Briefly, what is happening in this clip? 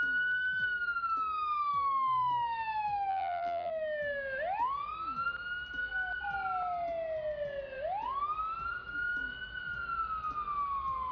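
Fire engine siren wailing.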